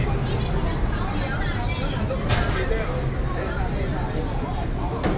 Walking in the night market, Traffic sound
Yilan County, Taiwan